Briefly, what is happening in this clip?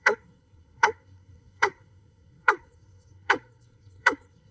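Recorded 'ayam tembaga' bird call played through a bird-trapping amplifier's speaker.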